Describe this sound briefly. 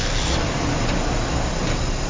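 CD70-type single-cylinder motorcycle running on a roller test bench, its rear wheel driving the rollers: a steady mechanical rumble.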